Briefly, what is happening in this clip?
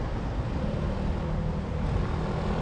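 City street traffic: cars and other vehicles running past.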